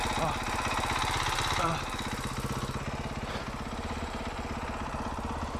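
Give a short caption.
KTM dirt bike engine running at low speed and idling, a steady fast pulsing.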